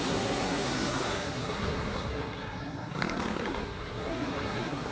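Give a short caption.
On-board sound of an off-road motorcycle engine revving hard, its pitch repeatedly rising and falling as the throttle opens and closes, over a steady rush of wind on the camera.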